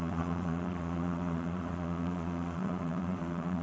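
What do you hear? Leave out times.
Tata Hitachi crawler excavator's diesel engine running steadily while the machine swings and works its boom and bucket.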